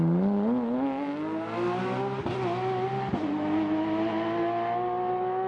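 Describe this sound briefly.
Porsche 911 GT3 naturally aspirated flat-six rally engines at full throttle, the pitch climbing through each gear and dropping sharply on gear changes and braking, over and over as the cars pass at racing speed.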